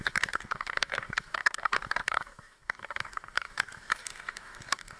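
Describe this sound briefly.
Bicycle riding down a wet, rutted dirt track: tyres hissing and splashing through mud and running water, with constant irregular clicks and knocks as the bike rattles over the bumps.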